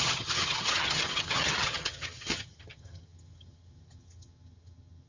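Rustling and crinkling noise for about two and a half seconds, then quiet with a few faint clicks over a low steady hum.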